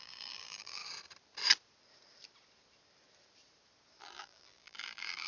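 Carbon-steel knife blade scraping across a 750-grit sharpening stone in push-pull strokes: one long stroke at the start, a sharp click just after it, then after a pause a short stroke and another stroke beginning near the end.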